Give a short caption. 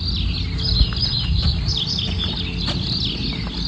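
Outdoor ambience of many small birds chirping busily, short rapid calls over a steady low rumble.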